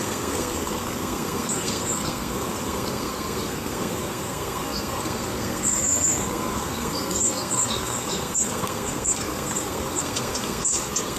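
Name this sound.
songbird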